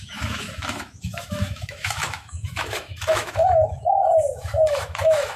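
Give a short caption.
Scissors snipping through stiff brown cement-sack paper, with the paper rustling as it is handled.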